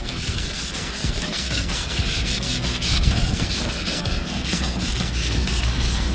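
Tissue rubbing over a motorcycle part in quick, continuous back-and-forth strokes, working in a black restoring liquid.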